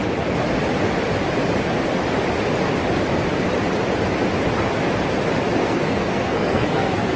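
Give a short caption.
Steady rush of a shallow mountain river running over rocks and riffles.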